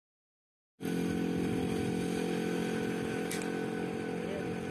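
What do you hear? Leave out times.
A small vehicle engine running steadily.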